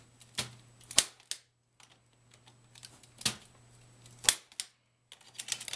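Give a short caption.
Spring-loaded 110 punch-down tool with a cutting blade snapping repeatedly as it seats Cat 6 wires into the IDC contacts of a Leviton 110-style patch panel and trims off the excess. Dozens of sharp clicks at an uneven pace, often several in quick succession.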